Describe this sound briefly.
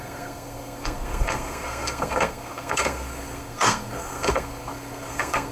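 VHS mechanism of a Sanyo FWZV475F DVD/VCR combo loading a cassette and threading the tape. A faint steady motor hum runs under a series of mechanical clicks and clunks.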